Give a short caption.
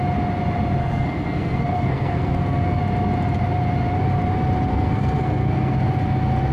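Cabin sound of a 1992 Neoplan AN340/3 bus on the move, with its Detroit Diesel Series 60 diesel engine running underneath as a steady low rumble. Over it a steady high whine holds.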